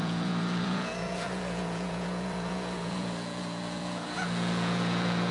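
Wood chipper's engine running as the machine shreds fruit. About a second in its sound dips and turns rougher for about three seconds, then evens out to a steady hum.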